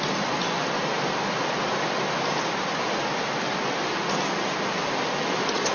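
Steady, even hiss with no other sound: the background noise of the narration microphone and recording.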